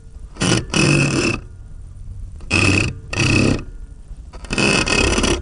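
Dry cutless bearing on a boat's propeller shaft groaning as the shaft and variable-pitch propeller are turned by hand, in about six short bursts. It is noisy because the bearing is water-lubricated and is running dry out of the water.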